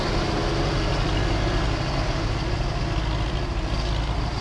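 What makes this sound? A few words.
tractor engine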